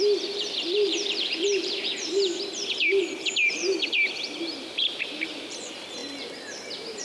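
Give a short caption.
Woodland chorus of small songbirds.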